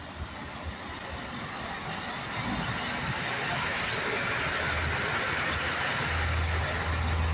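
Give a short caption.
A train approaching.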